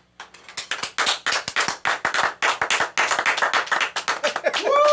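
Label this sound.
clapping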